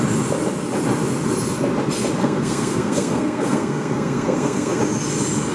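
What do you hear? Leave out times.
KRL Commuter Line electric train approaching around a curve and passing close by.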